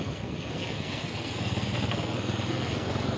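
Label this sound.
vehicle engine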